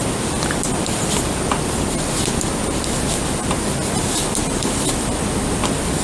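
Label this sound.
knitting needles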